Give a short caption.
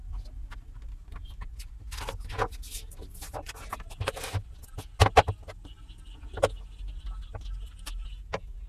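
Scattered clicks, taps and clatter of hand tools and the induction cooktop's plastic casing being handled while the unit is put back together and closed, over a low steady hum.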